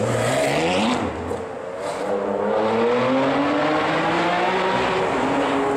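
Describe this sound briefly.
Supercar engines, a Ferrari and an Aston Martin among them, accelerating hard and revving, pitch climbing through the gears and rising and falling with blips of the throttle. The sound changes abruptly several times as one car gives way to another.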